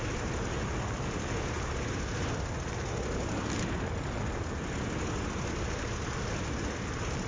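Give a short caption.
Racing kart engine running hard at speed, recorded onboard the kart.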